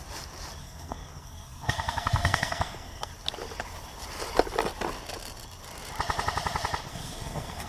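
Airsoft guns firing in two rapid full-auto bursts, each about a second long, with a single sharp crack between them.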